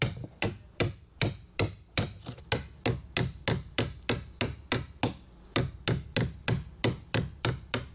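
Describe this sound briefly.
Hammer striking a wood chisel to cut a hinge mortise in a wooden door jamb.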